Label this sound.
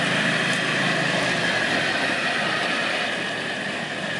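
lawn mower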